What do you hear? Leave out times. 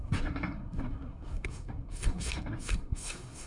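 Irregular rustling and rubbing handling noise.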